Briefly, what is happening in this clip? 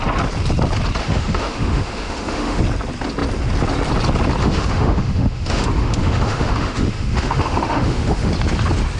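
Wind buffeting the camera microphone over the chatter and rattle of a mountain bike and its tyres riding a rough dirt trail.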